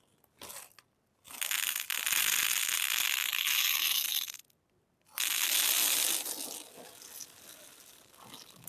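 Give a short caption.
Seed beads poured from a plastic bag into a compartment of a plastic bead organiser box.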